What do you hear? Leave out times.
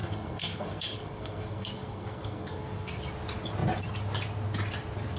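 Scattered light clicks and knocks of things being handled.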